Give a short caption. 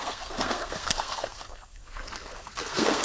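A small hooked redfish thrashing and splashing at the water's surface beside a kayak.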